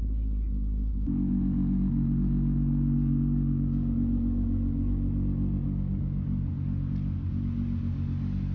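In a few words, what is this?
car engine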